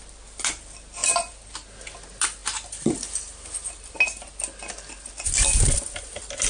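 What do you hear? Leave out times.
Scattered metallic clicks and clinks of hand tools and loose parts on a Hoover Junior vacuum cleaner motor being taken apart.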